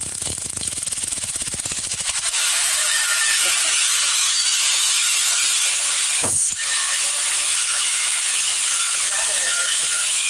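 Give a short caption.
Compressed air hissing steadily from the vulcanizing machine's pneumatic cylinder, valve and air hose.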